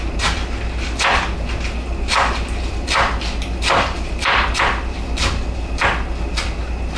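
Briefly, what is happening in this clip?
Knife chopping vegetables on a cutting board.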